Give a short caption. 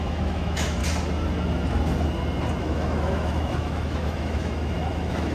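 Taipei Metro Bannan line train pulling in alongside the platform and slowing to a stop, its motor whine sliding in pitch over a steady low hum.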